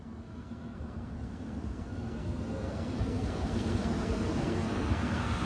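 EF65 electric locomotive hauling 12-series passenger coaches through a station, with a rumble of wheels on rail that grows steadily louder as the train approaches. It is loudest about three and a half to four and a half seconds in, as the locomotive and the first coaches go past close by.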